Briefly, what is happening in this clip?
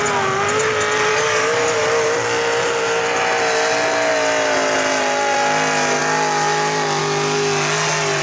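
Lifted mud-bogging pickup truck's engine running hard at a steady high pitch, wavering a little, as the truck drives through deep mud on oversized tires.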